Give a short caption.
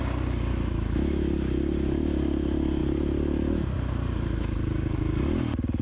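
KTM dirt bike engine running under throttle, its pitch stepping up and down several times.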